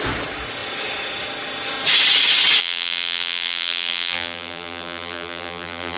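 Puma 6G CNC lathe and auto loader running with a steady machine hum. A low thump comes just after the start, then a loud hiss switches on about one and a half seconds in, lasts about two seconds and cuts off sharply.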